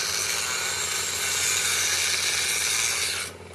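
A power tool working on metal: a steady hissing noise, heavy in the high end, that cuts off suddenly near the end.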